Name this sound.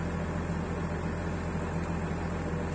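machine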